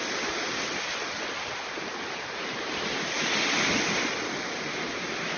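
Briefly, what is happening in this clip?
Lake Erie waves washing and breaking on the shore.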